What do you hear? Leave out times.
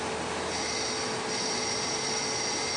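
Haas ST30 CNC lathe turning a metal workpiece: the spindle and cutting tool run with a steady squealing whine over a noisy wash.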